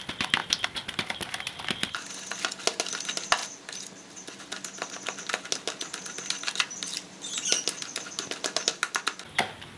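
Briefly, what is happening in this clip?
Metal spoon stirring a wet egg-and-grated-bait mixture in a plastic bowl: a fast, uneven run of clicks and taps as the spoon scrapes and knocks against the bowl.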